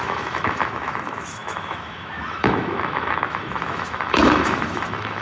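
Fireworks going off: a sharp bang a little under two and a half seconds in and a louder bang about a second and a half later, with faint popping and crackling between them.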